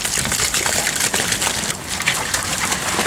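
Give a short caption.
White lion cubs scrambling and wrestling in wet mud and shallow flood water: squelching, splashing and scuffling, with a few short calls from the lions.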